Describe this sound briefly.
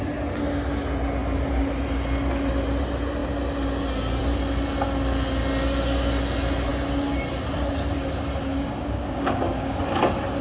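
Hydraulic excavator's diesel engine running at steady working revs, a constant drone, as its bucket digs into broken rock.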